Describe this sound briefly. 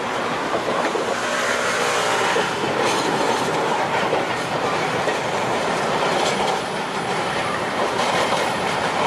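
Tosaden streetcar running over the tracks through a street intersection, mixed with the noise of passing cars.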